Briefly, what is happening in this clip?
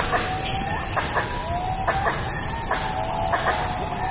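Tropical rainforest ambience: a steady high-pitched insect drone.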